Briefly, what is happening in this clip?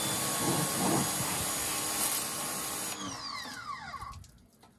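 Pressure washer running and spraying a water jet into an engine bay.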